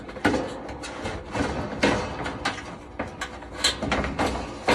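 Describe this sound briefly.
Irregular clicks, clinks and knocks of a clothes dryer's sheet-metal heater parts being handled while a new heating element is fitted.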